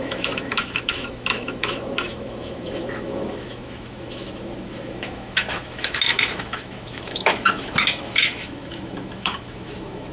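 Light metallic ticks as a brass thermal fan switch is turned by hand into an aluminium radiator hose adapter held in a vise, then a cluster of sharper metal clicks and clinks from about five and a half seconds in as an adjustable wrench is set onto the switch.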